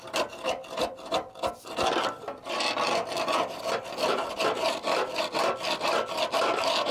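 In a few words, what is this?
scraping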